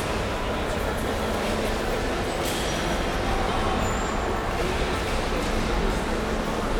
Praha, hlavní nádraží, old station hall - ambience at old station hall
cafe, entrance area of historic station, ambience